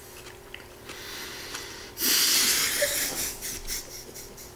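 A woman's stifled, breathy laughter, starting about one and a half seconds in.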